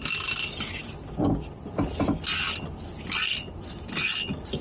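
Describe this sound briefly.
Socket ratchet clicking in short runs as the cylinder head nuts of a Minarelli V1 50cc two-stroke moped engine are undone in a crisscross pattern, with brief pauses between strokes.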